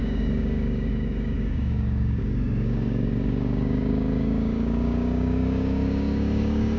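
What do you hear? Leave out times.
Aprilia Dorsoduro 750's V-twin engine heard from the rider's seat under way.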